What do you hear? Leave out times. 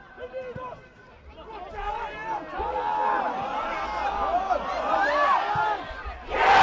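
Voices shouting at a football match as an attack builds, growing louder through the move.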